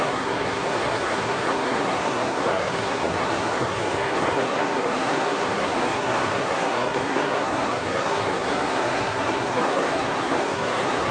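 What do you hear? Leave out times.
Steady, even rushing noise that does not change as the jetfoil moves away, so it comes from around the microphone rather than from the boat.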